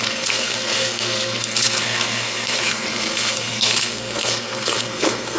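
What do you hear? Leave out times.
Stir-frying rice noodles, tofu and vegetables in a hot wok: a steady sizzle while tongs toss the food, with frequent irregular clicks and scrapes of the tongs against the pan.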